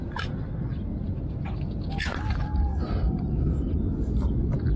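Black puppy mouthing and nibbling at a hand held close to the phone's microphone: scattered clicks and rustles over a low rumble, with a sharper click about two seconds in.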